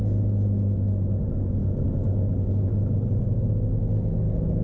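Proton Wira 1.6 XLi's 4G92P 1.6-litre four-cylinder engine running at steady revs while the car is driven, with road noise underneath.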